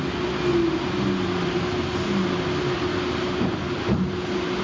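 Light rail train heard from inside the car as it slows along a station platform to a stop: steady running noise with a hum and a faint low whine that slides in pitch.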